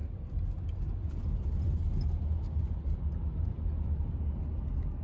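A car driving, heard from inside its cabin: a steady, low road-and-engine rumble.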